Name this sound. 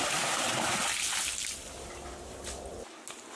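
rushing water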